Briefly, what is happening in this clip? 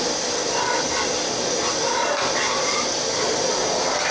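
Perforated metal skimmer scraping and knocking against a metal pot while stirring a simmering milk-and-ground-almond mixture, with a steady hiss underneath.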